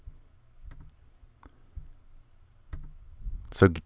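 Three faint computer mouse clicks, spread about a second apart, over a low steady hum.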